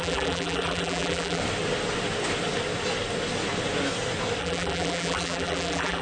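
Steady, loud mechanical hum and rush of a ship's galley machinery, with a steady tone running under it and a few faint clinks of kitchen utensils.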